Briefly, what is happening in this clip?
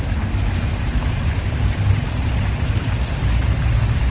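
Water from the Ross Fountain's spouts splashing steadily into its stone basin.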